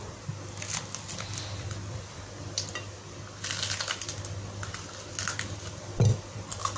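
Eating sounds close to the microphone: scattered small clicks and smacks of fingers picking at rice and fried food and of chewing. One sharp thump about six seconds in is the loudest sound.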